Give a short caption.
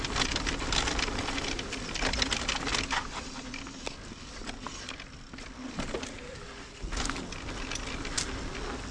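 Fezzari Timp Peak electric mountain bike rolling down a dirt singletrack: tyres crunching over dirt and small rocks, with frequent rattles and clacks from the bike over bumps and a steady hum underneath. Wind rumbles on the microphone.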